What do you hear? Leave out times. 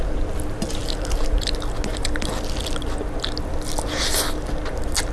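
Close-miked mouth sounds of a person eating a rice meal by hand: chewing, with many sharp crunches scattered through, over a steady faint hum.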